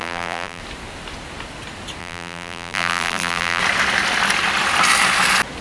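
A loud, steady hiss that starts about three seconds in and cuts off abruptly under three seconds later.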